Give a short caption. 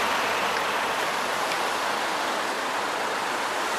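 Road traffic noise.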